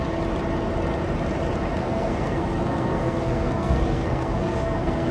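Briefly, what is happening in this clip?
HO scale model freight train running, a steady rumbling hum with a few low engine-like tones held throughout.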